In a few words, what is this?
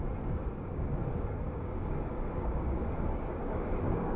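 vehicle horn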